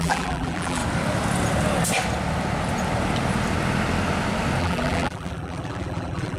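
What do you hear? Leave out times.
Large tour coach's engine running as it rounds a bend close by.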